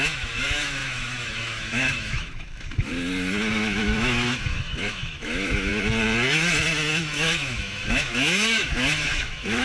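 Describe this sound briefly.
Husaberg TE125 two-stroke enduro motorcycle ridden hard, the engine revving up and falling back over and over as the rider works the throttle and gears, with frequent knocks and rattles from the bike over rough ground.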